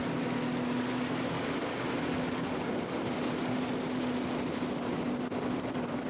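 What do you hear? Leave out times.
Motorboat engine running under way, with water rushing along the hull.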